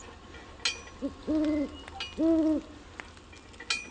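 An owl hooting twice, two short even hoots about a second apart, with sharp clicks just before and just after.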